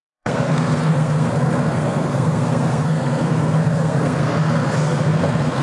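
Steady aircraft cabin noise: a loud, even rush with a strong low drone, cutting in suddenly from silence about half a second in.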